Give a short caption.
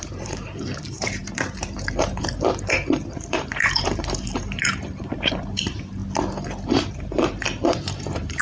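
Close-up mouth sounds of a person eating chicken and rice: chewing and wet smacking in irregular sharp clicks. A faint steady hum underneath.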